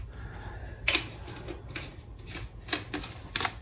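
A handful of faint, irregular small clicks and taps of a plastic bottle and cap being handled.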